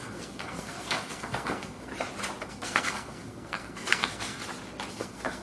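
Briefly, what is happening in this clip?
Paper and plastic packaging rustling and crinkling in an irregular run of short crackles as a folded instruction sheet is handled and opened out.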